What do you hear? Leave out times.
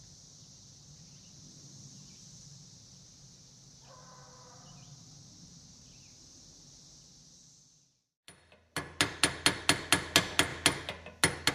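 Brood X periodical cicadas droning in a steady high chorus.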